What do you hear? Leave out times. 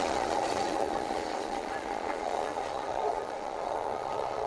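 Rebuilt Bulleid West Country class 4-6-2 steam locomotive 34046 'Braunton', running light without carriages, passing at speed, its wheels clattering over the rail joints.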